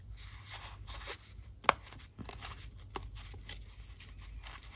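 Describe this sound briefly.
Paper scrapbook pockets being torn by hand along their perforations: faint small crackling ticks and rips.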